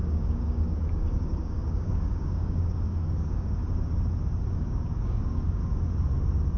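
Steady low outdoor rumble with a few faint soft clicks of a cat eating from a metal dish.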